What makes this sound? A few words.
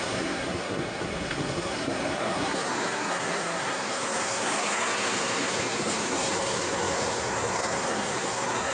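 ocean waves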